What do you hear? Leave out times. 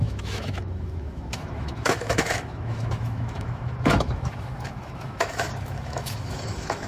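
Skateboard on asphalt.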